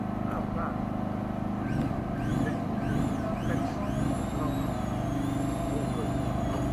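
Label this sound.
crane engine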